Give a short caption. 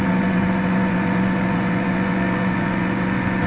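Steady electrical hum, a low drone with fainter higher tones, holding at one level throughout.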